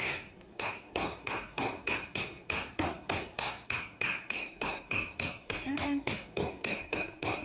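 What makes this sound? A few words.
rolling pin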